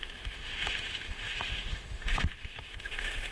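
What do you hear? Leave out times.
Mountain bike riding fast down a dirt trail: steady tyre and drivetrain noise with a low rumble, broken by frequent sharp rattles and knocks as the bike goes over bumps.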